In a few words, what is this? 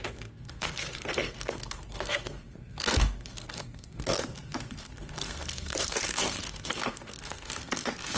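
plastic wrap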